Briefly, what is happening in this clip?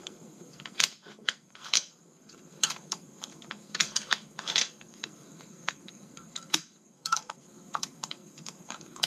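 Steel parts of an SKS rifle's action clicking and clacking as the rifle is handled and reassembled: irregular sharp metal clicks, a few coming in quick clusters.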